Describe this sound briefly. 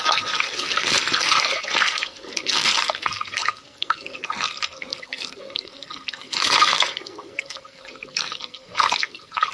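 Water splashing and trickling in irregular bursts as a hand net scoops fish out of a wire-mesh fish trap.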